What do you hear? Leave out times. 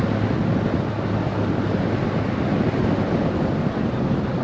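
1969 Plymouth Road Runner's V8 running steadily at cruising speed, a low even engine note under wind and road noise. The engine pitch and the amount of wind shift a little a few times.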